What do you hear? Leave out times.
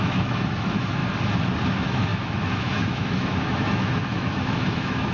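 John Deere 9560STS combine running steadily while harvesting corn and unloading through its auger, with the grain-cart tractor working alongside: a constant low engine drone with steady hum tones over an even mechanical hiss.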